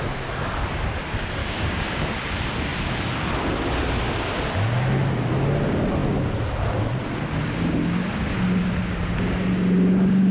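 Hummer H1 ploughing through deep muddy water, with water surging and splashing around it. From about four and a half seconds in, its engine revs climb under load, loudest just before the end.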